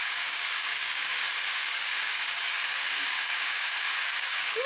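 Kwetiau (flat rice noodles) with vegetables and sauce sizzling steadily in a wok.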